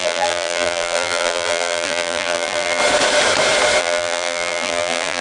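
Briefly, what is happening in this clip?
A thin plastic carrier bag crinkling in short, scattered crackles as a cat paws at it and pushes into it.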